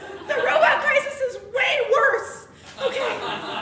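A woman's voice, excited talking broken up with chuckling laughter.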